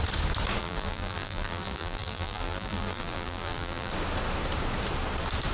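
Typing on a computer keyboard: scattered key clicks, a quick run of keystrokes at the start and another near the end with a sparse pause in between, over a faint low hum.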